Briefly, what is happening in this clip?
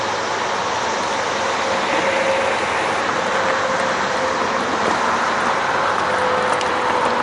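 Steady drone of vehicle engines and traffic, holding faint steady tones throughout, with a few faint clicks.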